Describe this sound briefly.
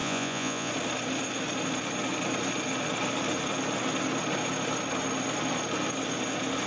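Craftsman (Atlas-built) metal lathe running steadily, turning a metal bar between centers on a cut that brings it down to its final diameter.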